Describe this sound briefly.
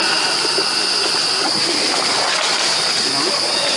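Steady, high-pitched insect drone, with scattered light clicks and rustles from the monkeys moving over stone and leaves.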